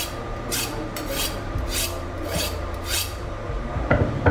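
Steel knife blade drawn along a ceramic honing rod: about six quick scraping strokes, roughly one every half second, stopping about two-thirds of the way through, followed by a couple of light knocks. The strokes are honing to revive an edge that was deliberately dulled by striking it.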